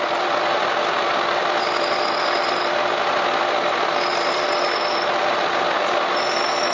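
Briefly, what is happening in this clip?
Metal lathe running steadily with a constant motor and gearbox hum as it machines a small threaded fitting.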